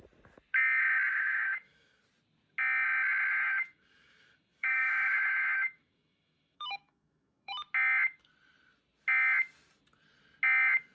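Emergency Alert System Required Weekly Test data bursts played over an FM radio: three buzzing, warbling one-second SAME header bursts about a second apart, then two brief clicks and three shorter end-of-message bursts.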